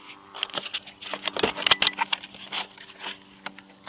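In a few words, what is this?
handling noise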